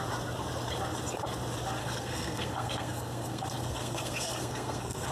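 Two pinscher puppies play-fighting: faint scuffling, with one short yip about one and a half seconds in.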